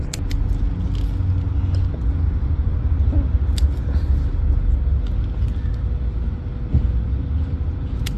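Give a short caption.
Scissors snipping through green onion stalks, a few short sharp snips spaced irregularly, over a steady low rumble.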